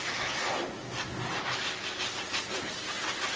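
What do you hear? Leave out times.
Pet grooming blower forcing a strong stream of air over a dog's coat, the rushing air rising and falling as the nozzle moves.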